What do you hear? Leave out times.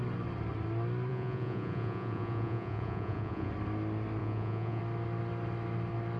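Snowmobile engine running under way.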